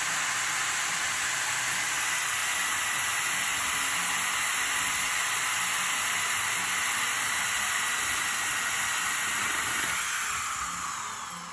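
Corded electric drill running steadily at high speed, boring into a wooden board with a 1-inch hole saw. Near the end it winds down over a couple of seconds as the trigger is let go.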